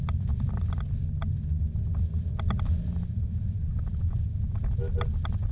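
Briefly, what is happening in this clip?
A vehicle driving fast on a dirt road, heard from inside the cabin: a steady low rumble of engine and tyres, with frequent sharp knocks and rattles from the rough surface.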